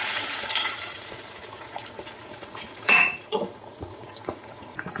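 Hot tempering oil with mustard seeds and curry leaves sizzling as it hits a pot of boiling sambar, the hiss dying away within about a second. The curry then bubbles quietly with small ticks, and a single sharp metallic clink of cookware comes about three seconds in.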